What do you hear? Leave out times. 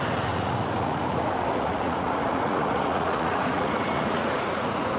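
Road traffic going by.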